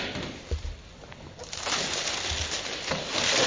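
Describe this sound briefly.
Roll cake production-line work sounds: repeated knocks, clatter and rustling handling noises.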